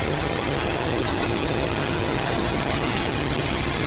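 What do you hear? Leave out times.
Freight train of autorack cars rolling past at trackside.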